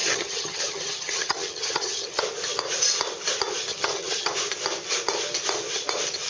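Steel claw tool struck with a mallet against Bath stone: steady, even taps about two to three a second, with the gritty scrape of the claw's teeth cutting the soft limestone as the last layer is taken down.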